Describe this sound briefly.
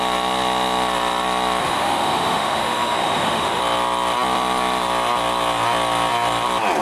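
Chainsaw running at high revs as it rips lengthwise through a mahogany plank. Its pitch dips and recovers a few times as it bogs under load in the cut.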